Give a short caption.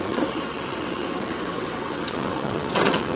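JCB backhoe loader's diesel engine running steadily while its bucket scrapes and crushes brick rubble and knocks at a brick wall. Bricks crack and crash several times.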